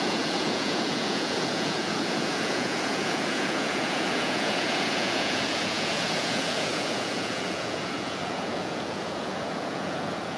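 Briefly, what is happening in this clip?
Ocean surf breaking and washing up the sand: a steady rushing of water that swells and eases slowly.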